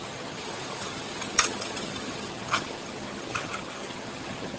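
Scissors snipping slits into a cardboard tube: three sharp snips about a second apart, the first the loudest, over a steady background hiss.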